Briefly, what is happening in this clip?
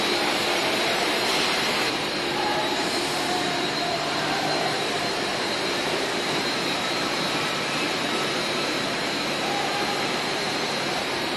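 Steady loud drone of ammonia refrigeration plant machinery running, with a steady high whine above a low hum.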